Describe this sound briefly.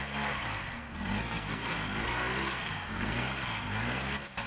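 Petrol brush cutter (grass trimmer) running while cutting grass.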